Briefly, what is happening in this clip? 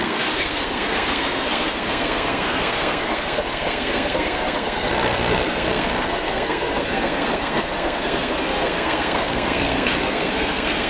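Freight cars of a long train rolling past at close range: a steady rumble of steel wheels on the rails, with a continuous clickety-clack of wheels crossing rail joints.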